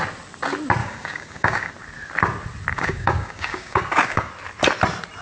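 Basketball bouncing on pavement: a sharp thud about every three-quarters of a second, coming closer together near the end.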